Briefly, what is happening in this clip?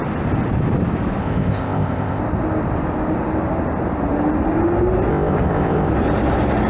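Toronto TTC CLRV streetcars running past on street track. Their steel wheels click and clatter over rail joints and crossings, with a steady city traffic background.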